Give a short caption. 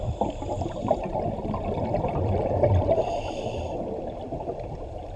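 Scuba divers' regulator breathing and exhaled bubbles heard underwater.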